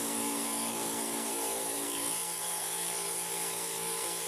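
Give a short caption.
Vacuum motor running steadily with a high whine, sucking through an upholstery nozzle drawn over fabric sofa cushions.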